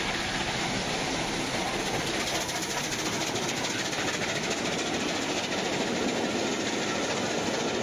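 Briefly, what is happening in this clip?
Rebuilt West Country class steam locomotive hauling a passenger train past.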